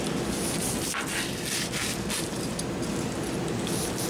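Long slicing knife drawn back and forth through a thick, crusty seared bone-in rib-eye steak on a plastic cutting board, giving a few short, soft scraping strokes over a steady background hiss.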